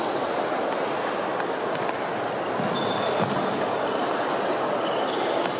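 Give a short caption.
Sports hall during badminton play: a steady hubbub of play and voices from several courts, with a few sharp racket-on-shuttlecock hits and short high squeaks of shoes on the court floor.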